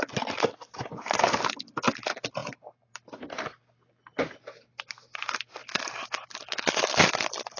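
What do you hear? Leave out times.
Trading-card box being opened and its foil card pack crinkled and torn open by hand: a long run of crinkling and crackling wrapper, with sharp cracks and brief pauses.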